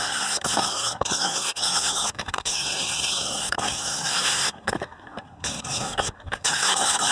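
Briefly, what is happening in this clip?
Ace aerosol spray-paint can hissing as black paint is sprayed, stopping and starting abruptly several times.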